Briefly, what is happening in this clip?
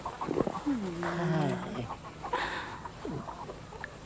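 Chickens clucking: scattered short calls that slide in pitch.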